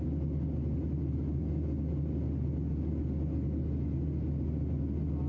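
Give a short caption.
Cabin noise of a Boeing 737 airliner in cruise: a loud, steady rumble of engines and rushing air heard from inside the cabin, with a faint steady hum over it.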